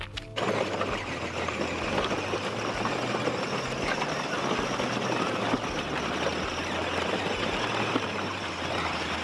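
Battery-powered ride-on toy vehicles driving through a muddy puddle, their wheels churning and splashing the water in a steady rush that starts about half a second in.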